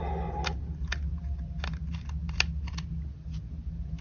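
Small scattered clicks and taps of fingers handling a handheld oscilloscope's circuit board and plastic case, with a short rub or scrape at the start, over a low steady hum.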